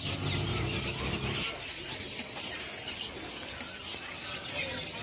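Many caged songbirds chirping and calling at once: a dense chatter of short high chirps. A low background hum underneath stops about a second in.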